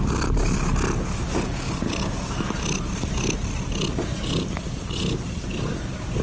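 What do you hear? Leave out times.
A domestic cat purring steadily, close to the microphone.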